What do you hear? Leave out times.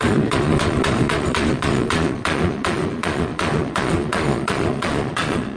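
Hammer blows on the cut edge of an Iveco Daily van's steel roof around the vent opening, knocking it flat against a thick steel plate held underneath as a dolly.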